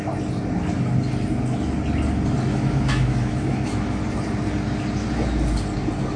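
Aquarium pump humming steadily, with water trickling and dripping in the tank.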